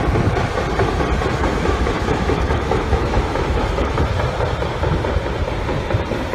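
Paddle wheels of the paddle steamer Waverley churning the water as she steams past, a steady low rumbling wash.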